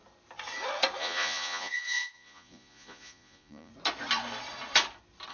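Metal scraping along a wood lathe's bed as the banjo (tool-rest base) is slid into position, with a short ringing metallic clink partway through and a second scrape ending in a knock near the end.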